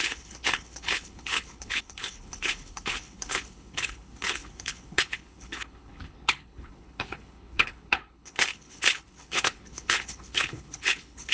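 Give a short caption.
Plastic packaging around raw pork crinkling and tearing as it is opened.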